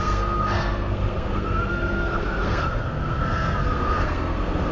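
Motor scooter riding at steady speed: wind rumble on the helmet-mounted microphone over the engine's drone, with a thin, steady, high whine that wavers slightly in pitch.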